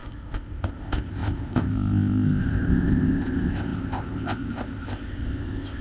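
Knife chopping a red onion on a wooden board: quick, evenly spaced taps, about four a second. Underneath, a motor vehicle's engine passes close by, swelling to the loudest sound about two seconds in and easing off after.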